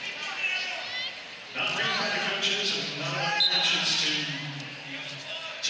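Men's voices shouting in an arena, as coaches and fans call out during a wrestling bout. A brief high tone sounds about halfway through, in the manner of a referee's whistle restarting wrestling from the down position.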